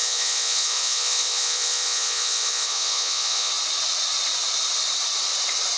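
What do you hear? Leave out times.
Sawmill band saw running steadily as a log is fed through the blade and a slab is sawn off, with a loud, even high hiss.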